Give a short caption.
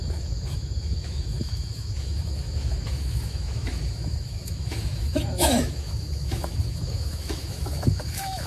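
Insects chirring steadily, a continuous high-pitched drone, over a low steady rumble. Scattered light clicks and rustles.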